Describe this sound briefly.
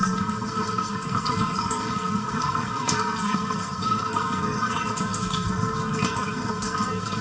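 The last of the water draining from a bathtub: a steady flow down the drain with light drips and trickles over it.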